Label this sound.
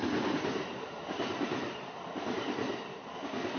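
passenger train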